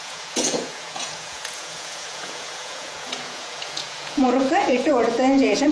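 Rice-flour murukku deep-frying in hot oil in a metal kadai: a steady sizzle, with a short metal clatter about half a second in, likely the skimmer against the pan. A woman starts speaking near the end.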